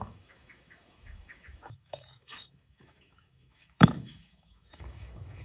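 Soft clicks of a small knife cutting through figs, then stone blocks being laid into a pit in the ground: one sharp knock of stone on stone about three and a half seconds in, the loudest sound, followed by scraping and shuffling.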